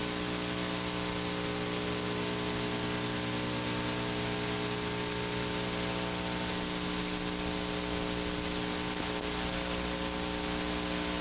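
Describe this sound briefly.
Steady electrical mains hum with a faint hiss, on the audio track of an old videotape.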